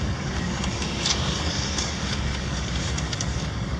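Steady engine and tyre noise heard from inside the cab of a 2003 Ford Explorer Sport Trac, its V6 pulling the truck along at low speed.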